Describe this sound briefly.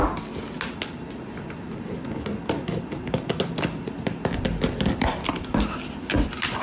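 Hands handling a cardboard oracle-card box: a few sharp taps and knocks as it is set down on and picked up from a wooden table, with soft rubbing and scraping as the outer sleeve slides off the box.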